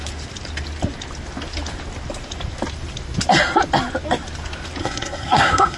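A cat meowing twice, short calls a little past halfway and again near the end.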